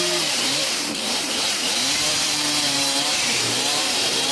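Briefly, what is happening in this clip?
Two-stroke Stihl chainsaw running at high revs and cutting into the air hockey table's particle board, the engine pitch sagging and recovering several times as the chain loads in the cut.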